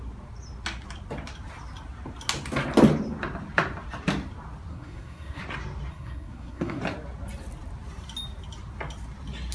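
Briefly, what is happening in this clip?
Scattered clicks and metal clunks from handling and turning an engine hung on a steel chain.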